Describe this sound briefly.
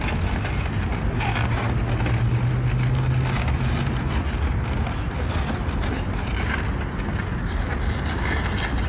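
Steady low outdoor rumble.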